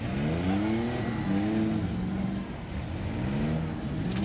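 Demolition-derby vans' and pickups' engines revving hard against each other over a steady rumble. The pitch climbs steeply and holds, then drops, about four times.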